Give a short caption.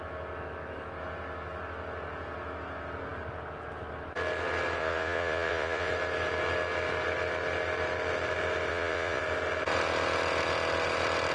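Fire truck engines running steadily at idle, heard in several spliced takes.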